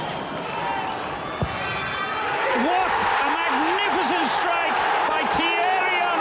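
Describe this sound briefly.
Football stadium crowd murmuring.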